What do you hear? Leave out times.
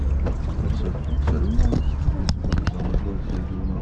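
Background chatter of boat passengers over a steady low rumble.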